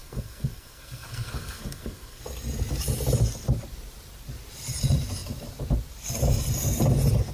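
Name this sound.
hub motor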